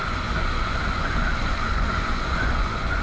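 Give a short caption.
Motorcycle riding on the road: heavy wind buffeting on the helmet microphone over the steady drone of the engine.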